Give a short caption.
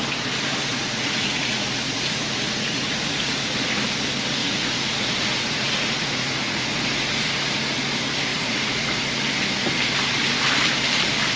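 Water spraying steadily onto a rug during washing, with a constant low machine hum underneath.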